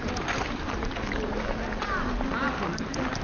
we are actually sharing mic and headphone while walking together with a little girl